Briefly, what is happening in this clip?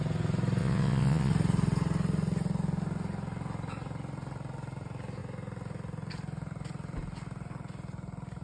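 A flock of chickens, many chicks peeping with hens clucking among them.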